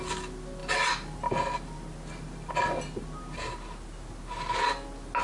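A knife blade scraping chopped onion and cilantro off a wooden cutting board into a ceramic bowl: several short scrapes, the loudest about a second in and again near the end.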